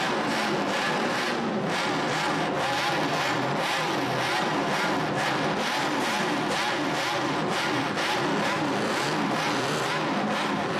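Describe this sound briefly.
Several racing engines running continuously at high revs, their overlapping pitches rising and falling.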